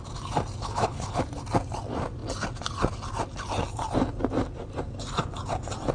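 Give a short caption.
Fluffy blue freezer-frost ice being bitten and chewed.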